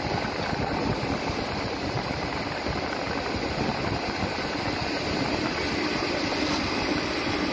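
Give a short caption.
Hydraulic excavator's diesel engine running under load as it digs and swings, with a steady low hum that grows louder for two long stretches, and a couple of sharp clicks.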